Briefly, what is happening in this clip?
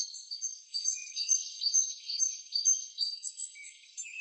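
Small songbirds singing.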